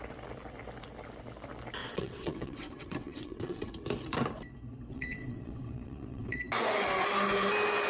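Soup bubbling at a boil in a steel pot, with clinks as a glass lid is set on, then a few short beeps. About six and a half seconds in, a Cuisinart immersion blender starts up and runs loud and steady, puréeing the soup in the pot.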